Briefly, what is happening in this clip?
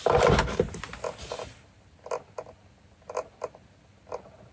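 Two clunks as the LED moving head is handled and its power lead plugged in.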